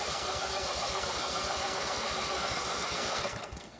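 Small Briggs & Stratton engine running steadily with an inline spark tester on its plug lead, its firing an even rapid pulse. About three and a half seconds in it is shut off, the pulses slowing as it coasts to a stop.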